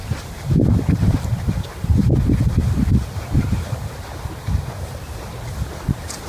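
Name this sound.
voices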